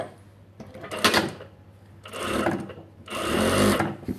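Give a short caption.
Industrial single-needle lockstitch sewing machine stitching a side seam in short runs: a brief blip.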